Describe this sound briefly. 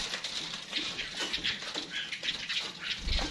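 Many small caged birds chirping, a dense scatter of short high chirps and ticks.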